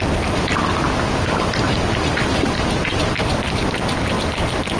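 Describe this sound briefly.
Ragdoll cat eating crushed kibble softened with hot water from a stainless steel bowl: faint, quick and irregular chewing clicks.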